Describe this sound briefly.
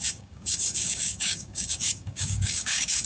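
Chalk scratching across a hard surface as a word is written: a run of short, irregular strokes with brief pauses between them.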